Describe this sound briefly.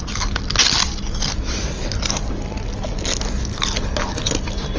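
A person eating crisp papad.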